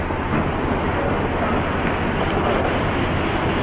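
Steady outdoor background noise, an even hiss like wind on the microphone, with a faint low hum underneath.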